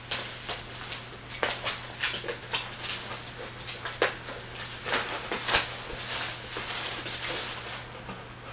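Soft, irregular clicks and rustles of VHS tapes and packing being handled as they are taken out of a box one at a time, over a faint steady electrical hum.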